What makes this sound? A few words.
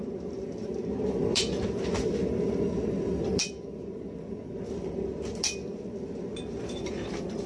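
anvil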